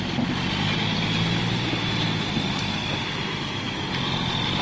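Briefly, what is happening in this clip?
A heavy logging truck's diesel engine running steadily, a low even drone with a thin high whine riding over it.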